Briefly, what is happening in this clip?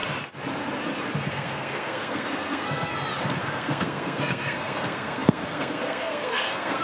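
Stadium crowd ambience.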